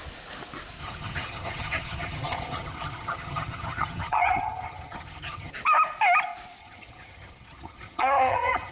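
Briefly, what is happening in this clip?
Beagles baying on a cottontail's scent line.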